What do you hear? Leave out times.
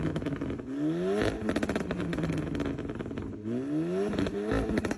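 Volkswagen Golf's exhaust as the parked engine is revved again and again, each rev rising sharply and falling back, with crackles and pops as it drops.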